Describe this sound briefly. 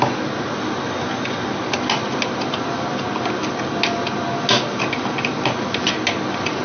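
Irregular small metal clicks and clinks from a screwdriver and a toilet-seat hinge bolt and nut being worked loose by hand, over a steady background noise.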